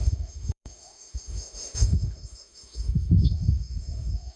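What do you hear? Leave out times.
Outdoor ambience: a steady high insect drone under a string of whistled notes that waver, rise and slide.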